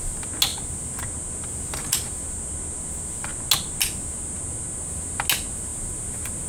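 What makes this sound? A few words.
flasher relay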